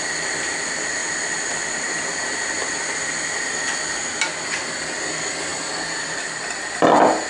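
Sugar syrup boiling in a steel pot, a low steady hiss, with two light clinks about four seconds in as the syrup is ladled into a glass bowl. Near the end there is a short clunk as the bowl is set down on the counter.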